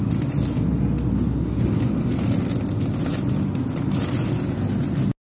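Steady, muffled hall noise of a large standing crowd, with light rustling over it; it cuts off suddenly near the end.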